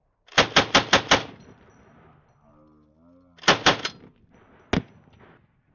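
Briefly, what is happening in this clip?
M249 5.56 mm belt-fed light machine gun firing short bursts.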